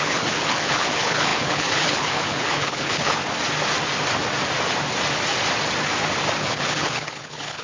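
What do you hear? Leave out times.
Speedboat under way: wind noise on the microphone and rushing water over a low, steady engine hum.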